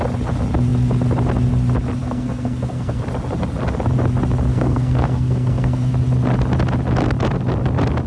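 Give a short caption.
Speedboat's inboard engine running steadily at speed, a low even drone, under wind noise on the microphone and the rush of water.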